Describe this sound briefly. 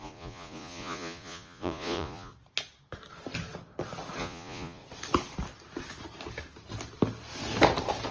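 Toy packaging being handled and opened: plastic and paper crinkling and tearing, with irregular taps and knocks.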